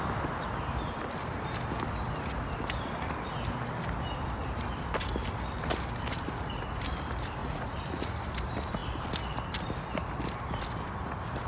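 Footsteps on a paved walking path: irregular light taps over a steady background hiss.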